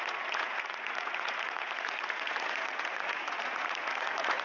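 A large theatre audience applauding, a dense and steady patter of many hands clapping.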